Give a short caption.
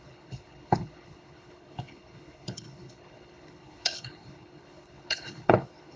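A wooden spoon knocking and clicking against a glass mixing bowl as raw beef tips are tossed in dry seasoning: scattered sharp taps at irregular intervals.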